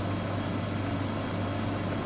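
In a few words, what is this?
lathe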